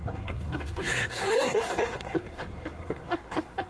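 A woman laughing: a longer giggle from about a second in, then a string of short laughs.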